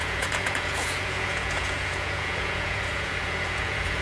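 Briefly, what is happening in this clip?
Pages of a large hardcover photobook being handled and turned.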